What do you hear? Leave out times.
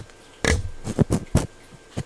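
Close-up ASMR tapping and rubbing.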